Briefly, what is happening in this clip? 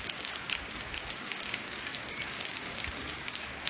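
Steady light rain falling on a flooded asphalt street and puddles: a dense patter of drops over an even hiss.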